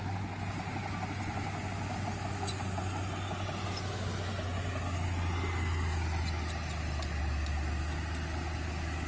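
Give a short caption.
Komatsu D31P bulldozer's diesel engine running steadily under work.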